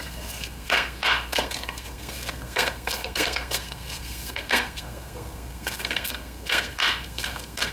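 A deck of oracle cards shuffled by hand, cards slapping together in a series of sharp, irregularly spaced snaps, about nine in all.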